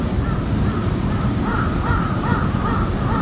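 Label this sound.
crow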